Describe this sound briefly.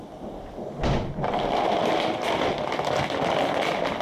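Clear plastic food bag crinkling and rustling as it is handled, amid irregular clicks and knocks.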